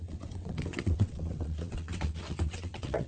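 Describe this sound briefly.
Rapid, irregular light clicking and tapping in busy flurries with short lulls between them, over a steady low hum.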